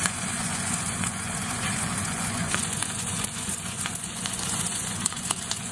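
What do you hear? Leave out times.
Tempura-battered food deep-frying in a pan of hot oil: a steady sizzle of bubbling oil around a hayashi-rice ball, later a piece of baumkuchen.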